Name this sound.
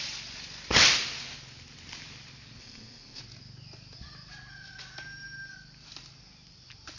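harvesting sickle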